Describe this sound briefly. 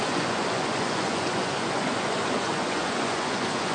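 River water rushing steadily: an even, unbroken rush with no change in level.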